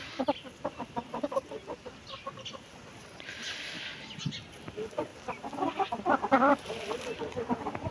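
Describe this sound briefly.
Chickens clucking in short, wavering calls.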